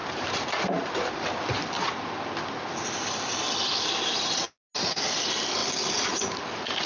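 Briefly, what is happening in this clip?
Hot knife cutting foam board, with scattered light clicks and knocks as the board is handled on the cutting mat.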